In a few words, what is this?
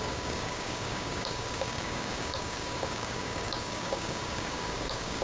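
computer mouse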